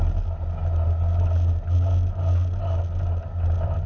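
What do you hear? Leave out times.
Side-by-side UTV engine running steadily at low trail speed, a deep drone that rises and falls a little, with frequent knocks and rattles from the vehicle jolting over rough ground.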